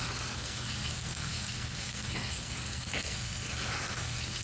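Bratwurst sausages sizzling steadily on a charcoal grill grate over hot coals, with faint crackling.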